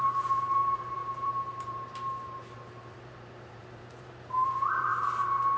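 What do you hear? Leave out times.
Whistling: two long held notes, each opening with a quick slide up.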